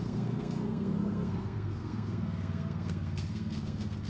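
A motor vehicle engine running, a loud low steady drone, with a quick string of sharp clicks starting about three seconds in.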